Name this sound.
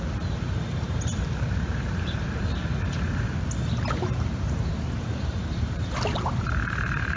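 frog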